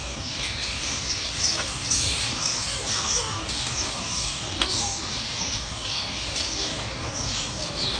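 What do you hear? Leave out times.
A large flock of starlings chattering, many short high chirps overlapping without a break, over a steady low background rumble.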